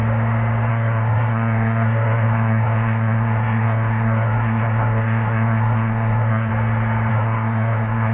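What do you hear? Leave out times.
Steady low hum with an even hiss over it, unchanging throughout.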